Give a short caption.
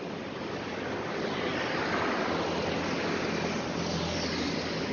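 Street traffic: cars and motorcycles pass one after another, engines and tyre noise swelling and fading.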